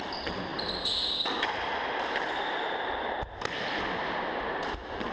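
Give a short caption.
Squash rally.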